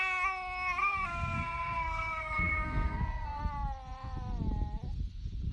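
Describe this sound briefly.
Tabby cat yowling in long drawn-out caterwauls.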